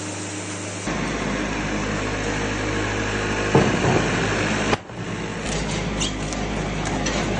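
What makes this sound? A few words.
sawmill engine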